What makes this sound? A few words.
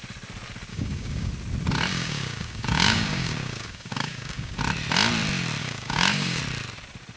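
motorcycle engine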